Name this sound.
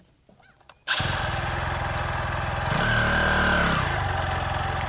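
motorcycle engine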